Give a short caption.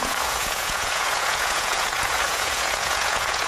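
Chopped kulekhara greens sizzling in hot mustard oil in a kadai, with a steady frying hiss as they go into the oil and are stirred.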